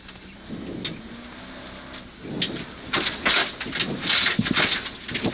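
Inside a Mercedes 500SLC rally car: the 5.0-litre V8 faint with a low steady note, then from about two and a half seconds in, loud irregular crackling and rattling as gravel is thrown against the car on an unpaved stretch.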